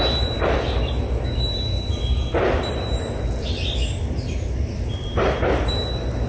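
Outdoor ambience: a steady low hum, with a few short sharp clicks or chirps and a faint high ringing tone that comes and goes.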